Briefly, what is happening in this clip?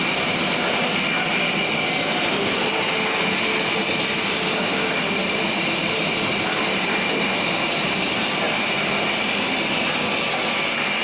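Whisky bottling line running: a loud, steady hiss of machinery with a steady high whine and scattered faint clicks.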